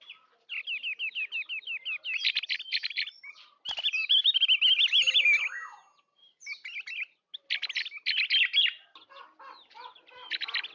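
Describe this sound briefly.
Ovior (opior, a white-eye) singing: phrases of rapid, high trills and chattering notes with short pauses between them.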